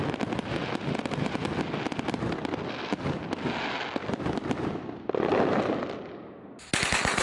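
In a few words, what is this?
firecrackers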